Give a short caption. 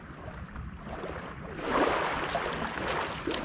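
Shallow seawater splashing and lapping.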